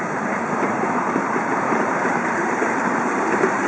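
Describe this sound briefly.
Battery-electric miniature-railway locomotive and its open passenger cars rolling along the track. A steady rolling noise grows gradually louder as the train comes closer and passes.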